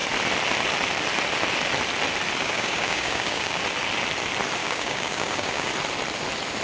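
Steady rain falling on wet ground and puddles: a continuous, even hiss with no breaks.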